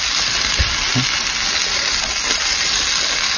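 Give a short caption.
Small steaks searing in a hot cast-iron skillet, a steady sizzle.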